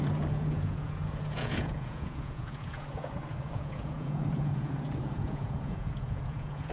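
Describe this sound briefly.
Wind buffeting the microphone over a steady low hum.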